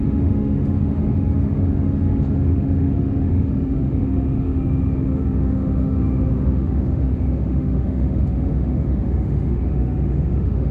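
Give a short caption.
Steady cabin drone of an Airbus A319 in flight: its CFM56 turbofan engines and the rush of air over the fuselage, with a low, even hum that holds steady throughout.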